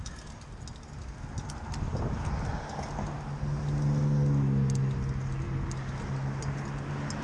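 A motor vehicle's engine running close by, a steady low hum that swells to its loudest about halfway through and fades near the end, over a constant low rumble of road and wind noise. Light rattling clicks come and go throughout.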